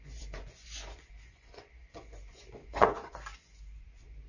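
Sheet of white cardstock being handled and laid flat on a craft mat by hand: soft paper rustles and rubs, with one sharp tap of the card meeting the mat about two and a half seconds in.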